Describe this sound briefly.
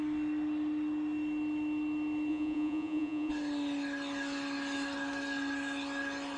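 Wet/dry shop vacuum running steadily with a constant whine, hooked to an air conditioner's condensate drain line to suck out a clog.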